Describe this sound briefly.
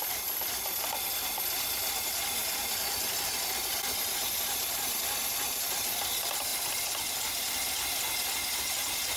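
Mercedes 420SEL's 4.2-litre V8 running with one fuel injector pulled out and spraying into a cup, so that cylinder gets no fuel. The owner blames the car's misfire on a bad KE-Jetronic fuel distributor.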